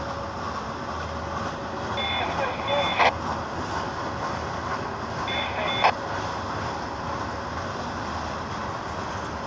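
Freight cars rolling past on jointed steel rails, a steady rumble and clatter of wheels. Two brief high-pitched squeals about three seconds apart, each ending in a sharp clank.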